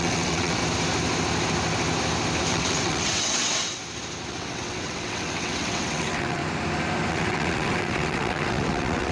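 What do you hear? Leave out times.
Factory machinery running steadily with an engine-like hum.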